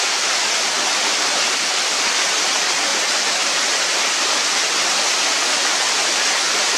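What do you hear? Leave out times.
Small waterfall pouring steadily over rock, a continuous rush of falling water.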